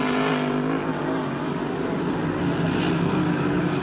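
Several Grand Prix hydroplanes' supercharged V8 engines running flat out at racing speed, heard together as a steady, multi-toned drone whose pitch wavers slightly as the boats run down the course.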